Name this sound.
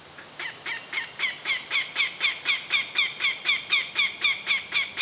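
goshawk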